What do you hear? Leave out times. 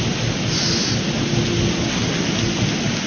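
Steady outdoor background noise.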